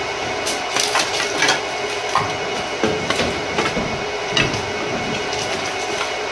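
Sticks of jack pine kindling being laid by hand in a wood stove's firebox: a scattering of light, irregular wooden clicks and taps as they knock against each other and the steel, with one sharper knock about four and a half seconds in.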